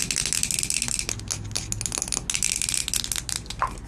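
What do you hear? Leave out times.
Close-miked crackling and clicking from hands handling small plastic makeup containers, in two dense bursts.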